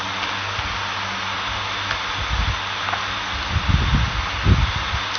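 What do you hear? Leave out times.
Handling noise on a clip-on microphone: cloth rustling and several muffled low bumps.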